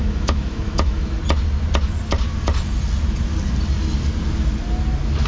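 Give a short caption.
A meat cleaver chopping barbecued pork (char siu) on a thick round wooden chopping block, with many sharp chops at an uneven pace.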